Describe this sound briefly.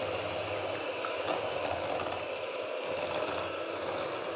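Electric hand mixer running steadily, its beaters whisking a thin mango and milk mixture in a glass bowl.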